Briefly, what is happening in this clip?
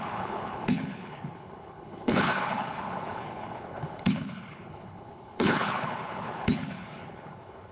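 World Class Fireworks Honey Badger 500-gram cake firing shot after shot.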